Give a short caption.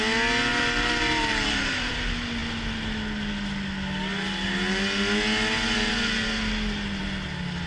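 Arctic Cat snowmobile engine running under way, its pitch rising and falling with the throttle.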